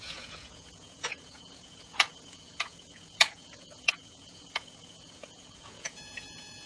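Metal spoon clinking against glass bowls and dessert cups while thick fruit custard is spooned out: about eight light, uneven clinks, the two loudest about two and three and a half seconds in.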